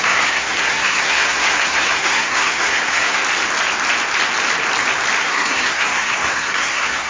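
A seated audience applauding steadily.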